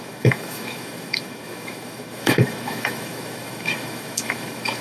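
Scattered computer mouse clicks: a few faint single clicks and a louder double click about two and a half seconds in.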